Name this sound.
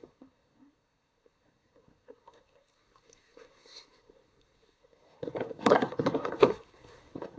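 kayak handling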